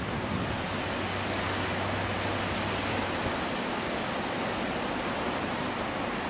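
Steady wind rushing during a snowstorm, buffeting the microphone, with a low hum underneath that fades out about halfway through.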